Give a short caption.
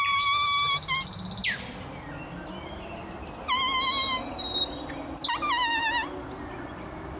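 Several birds calling and singing.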